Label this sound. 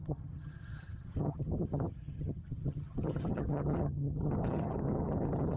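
wind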